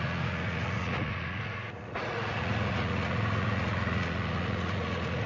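Cub Cadet riding lawn mower's Kohler engine running steadily as the mower drives along, with a brief dip in level about one and a half seconds in.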